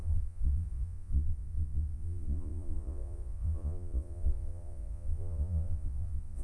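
Underwater sound of a swimmer moving through lake water, heard through a waterproof action-camera housing: a heavy, muffled low rumble with irregular dull thumps, and a sharp click near the end.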